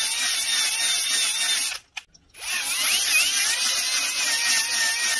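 Power drill spinning a 320-grit ball hone inside a Nikasil-plated motocross cylinder bore, stroked in and out to deglaze it and lay down cross-hatch marks: a steady whirring scrub with a wavering motor whine. It stops briefly about one and a half seconds in, runs again, and stops at the end.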